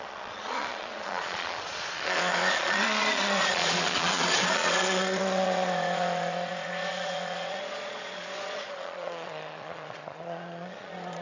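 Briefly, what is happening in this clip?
Volvo 240 rally car driven hard on a gravel stage: the engine runs at high revs, its pitch dipping and rising a few times.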